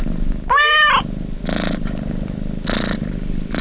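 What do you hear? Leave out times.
Domestic cat purring steadily.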